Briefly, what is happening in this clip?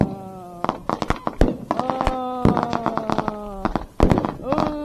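Fireworks going off.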